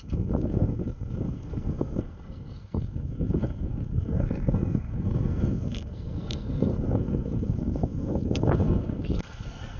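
Wind buffeting the microphone of a camera on a moving bicycle: a loud, uneven low rush with a few faint clicks. It drops away suddenly near the end.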